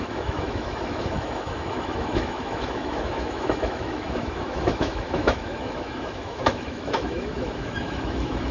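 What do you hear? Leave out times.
Punjab Mail express coach running at speed, heard from its open door: a steady rumble of wheels on rail.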